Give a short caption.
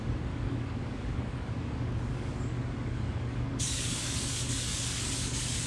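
Gravity-feed paint spray gun spraying epoxy primer.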